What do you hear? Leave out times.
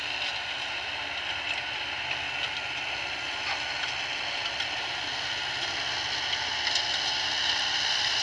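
Tractor engine and trailed manure spreader running steadily while spreading cattle manure.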